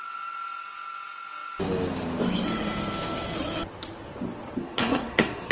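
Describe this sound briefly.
Router spindle of an X-Carve CNC machine running with a steady high whine as it cuts wood.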